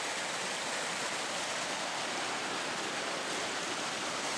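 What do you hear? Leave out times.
Steady rush of the Agogna torrent in flood, its swollen water running fast over the bank and through rapids.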